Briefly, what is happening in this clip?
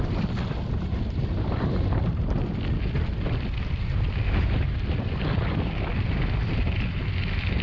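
Wind buffeting the microphone of a camera riding along on a gravel bike at speed: a loud, steady, low rumble with a rushing haze over it.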